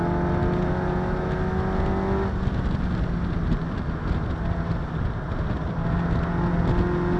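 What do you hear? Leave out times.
Race car engine heard from inside the cockpit, pulling hard with its pitch climbing slowly through the gear, over road and wind noise.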